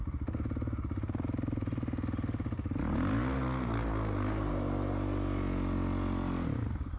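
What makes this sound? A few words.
quad engine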